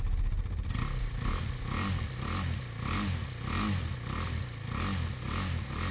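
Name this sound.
motorcycle engine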